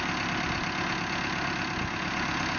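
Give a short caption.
Caterpillar 3054T four-cylinder turbo diesel of a 2004 Cat 420D backhoe running steadily at an even idle.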